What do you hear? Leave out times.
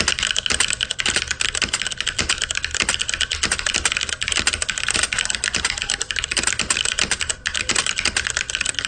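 Typing on a DZ60 60% mechanical keyboard with Cherry MX Brown switches and Zeal stabilizers in an acrylic case.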